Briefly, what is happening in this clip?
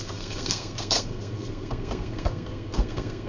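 Plastic shrink-wrap and foil trading-card packs crinkling and rustling as a hockey card box is unwrapped and its packs are handled, with irregular taps and knocks of cardboard over a steady low hum.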